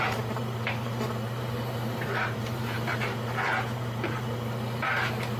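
A spoon stirring and scraping in a pot of thick peanut-butter kare-kare sauce, giving a short scrape every second or so over a steady low hum.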